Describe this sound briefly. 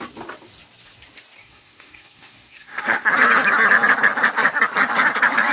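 A flock of farm poultry calling. A few scattered single calls come first.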